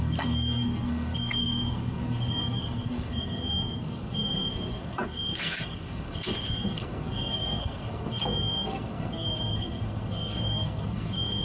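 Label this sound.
reversing alarm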